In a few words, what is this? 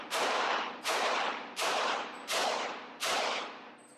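pistol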